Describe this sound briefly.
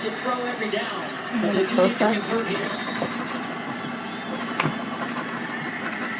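A coin scratching the coating off a lottery scratch-off ticket, with voices in the background.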